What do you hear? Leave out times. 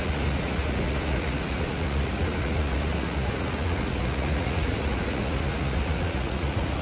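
Steady, loud rush of water from the Iguazú Falls cascades and the whitewater rapids below them, an unbroken noise with no rhythm or tone.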